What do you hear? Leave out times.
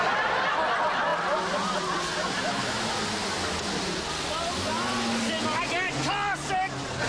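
Open jeep driving hard off the road in four-wheel drive, a loud rushing and rattling noise throughout, with men shouting and yelling over it.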